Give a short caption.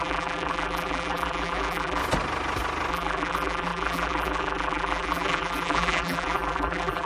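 Tractor engine running steadily with a knocking chug. It starts suddenly and cuts off suddenly.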